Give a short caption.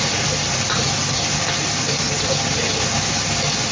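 Food sizzling in hot oil in a wok while a metal ladle stirs and scrapes it.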